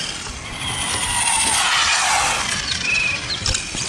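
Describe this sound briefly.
Electric RC car driving past on asphalt.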